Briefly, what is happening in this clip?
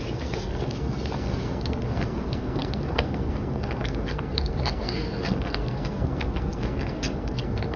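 Close-miked chewing of a mouthful of sub sandwich: many small wet mouth clicks and smacks, scattered throughout, over a steady low background hum.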